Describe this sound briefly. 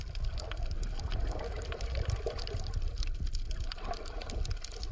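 Water noise heard through an underwater camera: a steady low rumble of moving water with scattered faint clicks.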